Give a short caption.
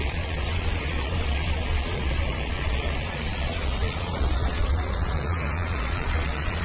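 Steady rushing splash of a large fountain's jets falling into the basin, over a low rumble of city traffic.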